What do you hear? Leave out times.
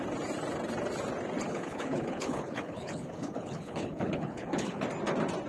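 Diesel engines of Mahindra farm tractors and a backhoe loader running.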